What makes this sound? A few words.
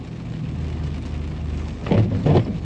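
windshield wipers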